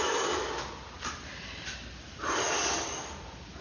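A woman breathing hard while exercising with a dumbbell: two strong, noisy exhalations about two and a half seconds apart, with a few faint clicks between them.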